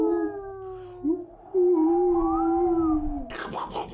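Long, wavering howls, two overlapping at first and then one drawn-out howl, in a spooky segment sting. A burst of rushing noise comes in near the end.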